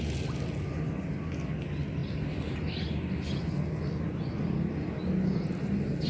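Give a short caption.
Outdoor background: a steady low hum with a thin, continuous high-pitched tone over it, broken by a few short gaps.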